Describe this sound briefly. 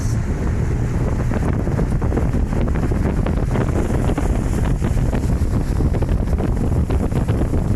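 Small motorboat under way: its motor runs steadily, with wind buffeting the microphone and water rushing past the hull.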